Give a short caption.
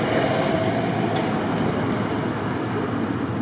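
Street traffic noise, with a heavy vehicle rumbling past on the road.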